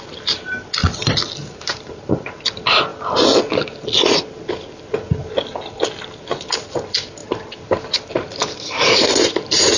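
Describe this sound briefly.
Close-up eating sounds: chewing and biting braised spicy sheep's head meat.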